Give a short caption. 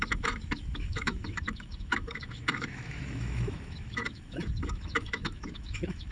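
Hand ratchet wrench clicking in quick runs with short pauses as a bolt on the truck's underside is turned.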